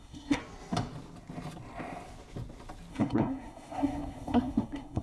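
Heavy Edison A-250 phonograph motor and its metal motor board being worked into the wooden cabinet, giving a string of irregular knocks and clunks, the loudest a little past three seconds in.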